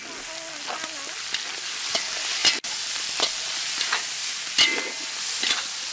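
Raw shrimp sizzling in hot oil in a large wok with garlic and chili, the sizzle building as they go in. A metal spatula scrapes and clinks against the wok about once a second as they are stir-fried.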